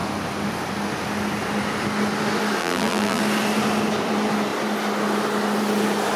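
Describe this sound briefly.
Steady outdoor background noise with no voices.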